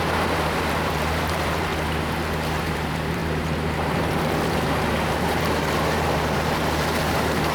龍門村, Huxi Township - At the beach
At the beach, sound of the Waves, There are boats on the sea
Zoom H2n MS+XY